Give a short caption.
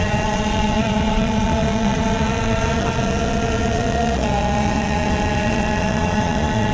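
Racing kart engine running at high revs.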